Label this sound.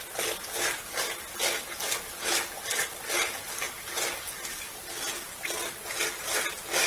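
butter churn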